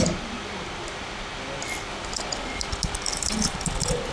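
Computer mouse click just after the start, then a run of quick keyboard keystrokes and clicks in the second half as a search word is typed.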